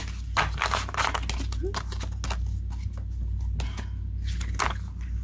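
A deck of tarot cards handled and shuffled by hand: a quick run of sharp card snaps and slides in the first second or so, then quieter handling with one more snap near the end.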